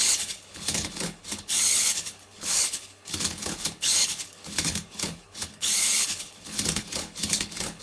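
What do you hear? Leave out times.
LEGO Mindstorms NXT Rubik's cube-solving robot at work: its motors whir in rapid short bursts, one after another, as it tilts and twists the cube, with clicks and clatter from the plastic parts and cube.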